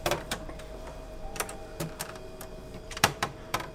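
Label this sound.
handling objects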